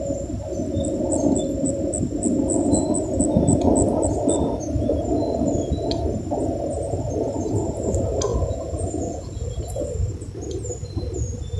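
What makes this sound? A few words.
insect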